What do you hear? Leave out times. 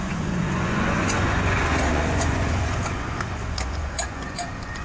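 Scattered light metallic ticks and clicks as the aluminium cylinder block of a Bajaj Maxima Z autorickshaw engine is handled and worked down over the piston, over a low steady hum.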